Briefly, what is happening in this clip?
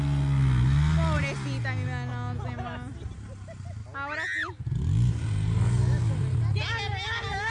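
Small motorcycle engine revving up and down over and over while the bike is bogged in mud, the rear wheel spinning without grip.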